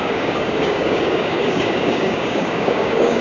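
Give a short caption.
Amtrak Amfleet passenger cars rolling past along the platform track: a continuous loud rumble of steel wheels on rail, with some clicking over the rail joints.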